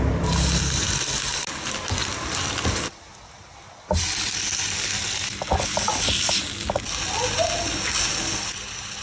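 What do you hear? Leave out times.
Garlic and sliced pork sizzling in a hot frying pan, with scattered taps and scrapes of a wooden spatula.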